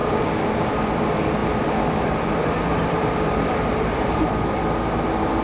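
Tobu Railway electric commuter train running at speed, heard from inside the carriage: a steady rumble from the wheels and track with a steady hum of several tones over it.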